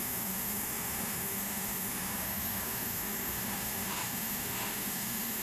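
Airbrush spraying grey surfacer onto plastic model parts: a steady hiss of air and paint.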